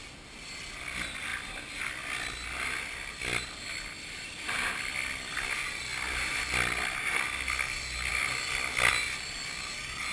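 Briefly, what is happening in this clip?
Radio-controlled model helicopter in flight, its motor and rotor sound faint and rising and falling as it manoeuvres.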